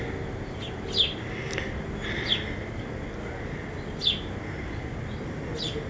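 Small birds chirping: short, high, downward-sliding chirps every second or two, over a steady background hiss, with one louder sound right at the start.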